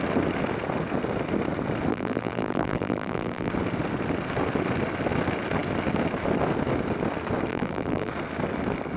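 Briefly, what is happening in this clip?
A motorcycle riding along at steady speed, heard from a camera on the bike: the engine runs under a steady rush of wind and road noise. It gradually gets quieter through the first two-thirds.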